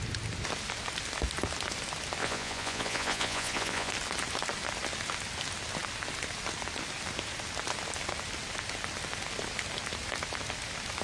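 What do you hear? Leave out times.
Steady rain with many scattered sharp drip ticks.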